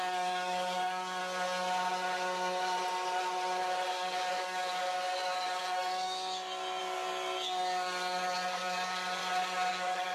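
Table-mounted router running at speed, its bit cutting a circle through a melamine board that is swung around a pivot pin: a steady, loud whine that wavers slightly in pitch as the bit takes the cut.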